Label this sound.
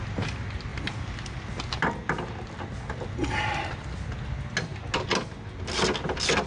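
ratchet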